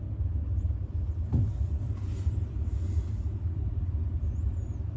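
Steady low outdoor rumble, with a brief falling low sound about one and a half seconds in.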